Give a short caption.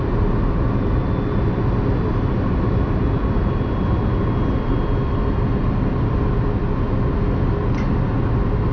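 Steady cabin noise of an Airbus A330-300 in flight, a deep, even rush of engine and airflow heard inside the cabin.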